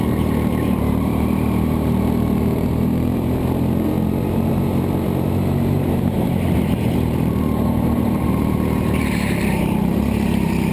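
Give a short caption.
Go-kart engine running hard at full throttle, its pitch rising and falling through the corners.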